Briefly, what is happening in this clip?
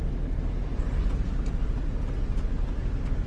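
A vehicle engine running: a steady low rumble.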